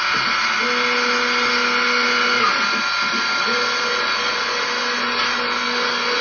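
Celestron CPC 1100 HD fork mount's drive motors slewing the telescope to a new target. The motors give a steady whine that starts about half a second in, drops out for about a second around two and a half seconds in, then resumes, over a steady electrical hiss.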